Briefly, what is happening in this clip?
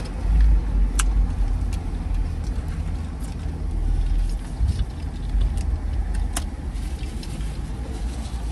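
Eating sounds.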